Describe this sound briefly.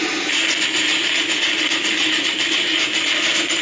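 Steady hiss with a low hum from the model steam boiler plant.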